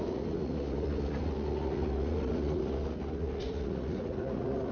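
Diesel city bus engine running as the bus moves off slowly, with a short hiss of air about three and a half seconds in.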